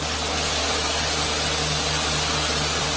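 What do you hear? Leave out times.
Pressure washer running steadily, a motor hum under the hiss of the water jet spraying a silkscreen to wash out its emulsion stencil.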